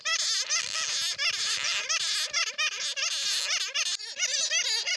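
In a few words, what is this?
bat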